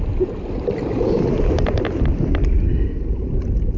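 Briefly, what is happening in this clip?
Wind rumbling on the microphone, with scuffs, rustles and clicks of clothing and a hand on rock as someone clambers over mussel-covered rocks.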